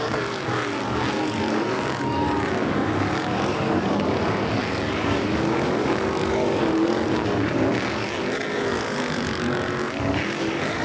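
Stadium Super Trucks' V8 engines racing past, several at once, their pitch rising and falling as the trucks rev up and back off.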